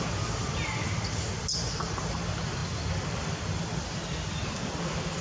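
Steady low rumble of outdoor background noise, with a faint falling call about a second in and a single sharp, high chirp a little under two seconds in.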